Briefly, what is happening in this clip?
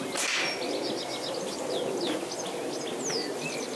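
Birds chirping and singing throughout over an outdoor rumble.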